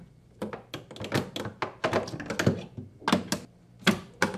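Metal rack slide rails of a Jenn-Air wine cellar being unclipped and pulled free from the cabinet wall: an irregular run of light clicks and clacks.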